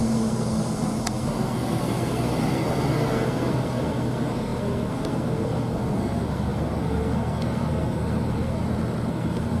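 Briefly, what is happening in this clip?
Eurocopter EC135 (Airbus H135) twin-turbine air ambulance helicopter running on the ground, a steady turbine and rotor hum with a few held tones.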